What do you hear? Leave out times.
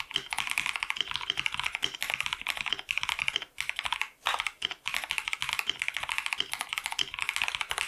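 Steady, fast typing on a mechanical keyboard fitted with lubed Cherry MX Black linear switches and ASA profile keycaps. It is a continuous stream of key clacks with only a brief break or two.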